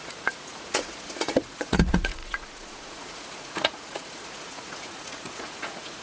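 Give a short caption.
A wooden baton knocking on the spine of a Jeo-Tec 29 fixed-blade knife as it is driven through sticks of wood to split them. The knocks are sharp and irregular.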